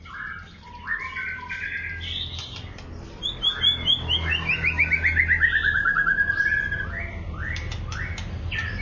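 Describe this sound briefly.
White-rumped shama singing a long, varied run of whistles and chattering phrases.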